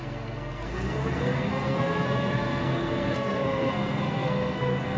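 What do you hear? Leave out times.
Heavy forklift's engine running steadily.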